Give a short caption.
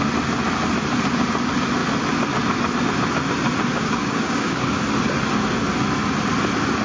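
Diesel engines of bulldozers and dump trucks running together at an earthmoving site, a steady mechanical drone.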